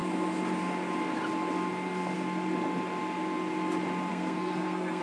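Cabin sound aboard a JR Kyushu 103 series 1500-subseries motor car: a loud, steady hum with several fixed tones over a constant rumble, holding the same pitch throughout.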